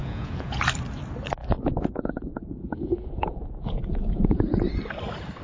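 Shallow water sloshing and gurgling as a flathead is lowered in by hand and released, with irregular splashes and knocks. The sound turns muffled and bubbly while the camera is under the surface.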